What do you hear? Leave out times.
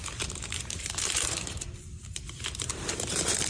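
Foil wrapper of a baseball card pack crinkling and tearing, with the cards rustling as they are prised apart.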